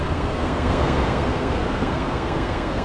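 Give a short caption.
Steady road and wind noise from a car driving along a mountain road, a constant low rumble.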